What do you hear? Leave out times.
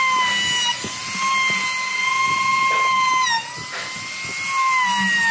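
An angle grinder with a sanding drum sands a wooden leg with a steady gritty hiss.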